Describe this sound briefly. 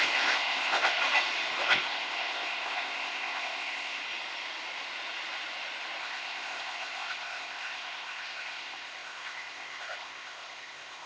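Wheels of a loaded narrow-gauge cattle train's wagons running over the track as the last wagons move away.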